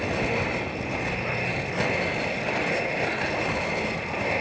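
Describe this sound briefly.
Inline skate wheels rolling steadily over smooth asphalt, a continuous rumbling hiss.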